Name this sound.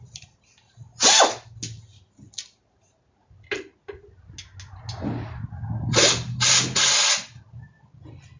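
ratchet wrench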